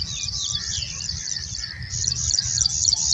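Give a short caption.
Small birds chirping and trilling in long, rapid, high-pitched runs with short pauses between them, over a steady low rumble of wind on the microphone.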